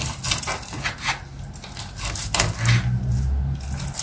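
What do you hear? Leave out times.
Kitchen knife cutting open raw chicken drumsticks on a wooden cutting board: faint, scattered clicks and taps of the blade and handling of the meat.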